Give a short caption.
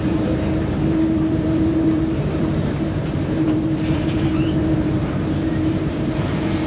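A ferry's engines and shipboard machinery running: a steady low drone with a constant humming tone that swells and eases slightly.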